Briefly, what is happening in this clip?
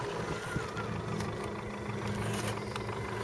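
Electric scale RC crawler trucks driving slowly over loose gravel: a steady motor-and-gear whine with small clicks of stones.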